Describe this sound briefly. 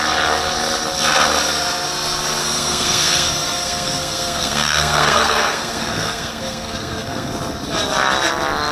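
Align T-Rex 700E Pro DFC electric RC helicopter in flight, its rotor and motor whine sliding up and down in pitch as it manoeuvres and passes.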